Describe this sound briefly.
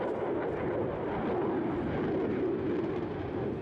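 Loud, continuous jet engine roar of an F-16 fighter flying a display routine.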